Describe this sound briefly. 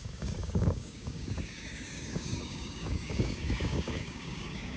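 Gusting wind buffeting the microphone.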